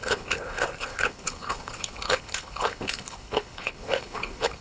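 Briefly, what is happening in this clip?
Close-up chewing of crunchy cucumber bibimbap: fast, crisp crunches of raw cucumber being bitten and chewed, mixed with wet mouth sounds.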